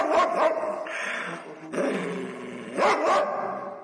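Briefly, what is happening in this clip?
Young Doberman barking loudly: about five drawn-out, harsh barks with short breaks between them.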